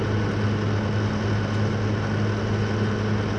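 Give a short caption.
V8 diesel engine of a John Deere 8850 four-wheel-drive tractor running steadily under load while pulling a 50 ft harrow.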